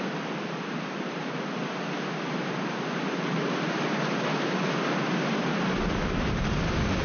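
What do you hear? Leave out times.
Steady wash of sea surf.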